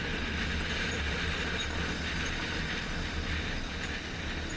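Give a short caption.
Motorcycle engine running while riding in traffic, under a steady rush of wind and road noise on the helmet-mounted microphone. The engine pitch rises and falls a couple of times as the bike speeds up and eases off.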